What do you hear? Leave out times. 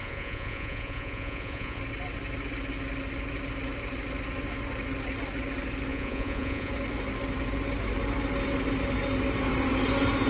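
WDP4D diesel locomotive approaching and passing at speed.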